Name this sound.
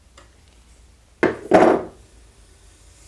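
spokeshave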